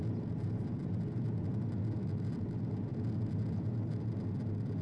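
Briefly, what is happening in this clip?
Steady low drone of an Airbus A330-200 airliner in flight, heard inside the cabin by a window over the wing: jet engine and airflow noise, even throughout with no change.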